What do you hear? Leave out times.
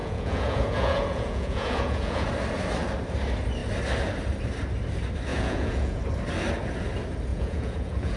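Freight train of bogie tank wagons rolling past, with a steady low rumble and the repeated clicks of wheels over rail joints.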